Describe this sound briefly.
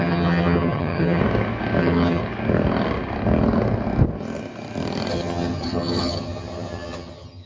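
Electric hand mixer running, its beaters whipping thick cake batter in a glass bowl.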